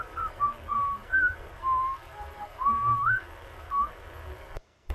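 A person whistling an aimless tune over a video-call line: single short notes and slides up and down, over a steady low hum. The audio drops out for a moment near the end.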